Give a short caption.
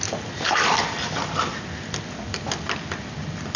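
Irregular soft scuffs, taps and light clicks of a Belgian Malinois and its handler moving over a carpeted floor during heelwork, with a few brief breathy rustles.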